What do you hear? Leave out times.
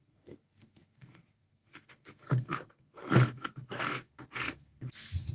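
A drafting compass and pencil scratching on a cardboard sheet as circles are scribed: faint, irregular strokes.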